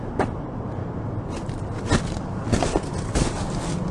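A few faint knocks or taps over a steady hiss: one about half a second in, one at about two seconds, then a quick cluster and a last one in the second half.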